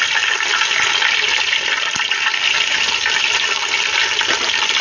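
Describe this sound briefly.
Ginger-garlic paste frying in a large pot of hot oil: a steady, loud sizzle full of small crackles and pops.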